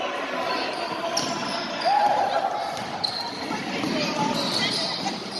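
Basketball being dribbled on a hardwood gym floor, over the voices of players and spectators echoing in the hall.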